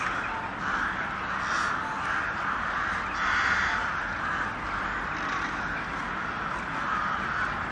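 Many crows cawing at once, their calls overlapping into a steady chorus.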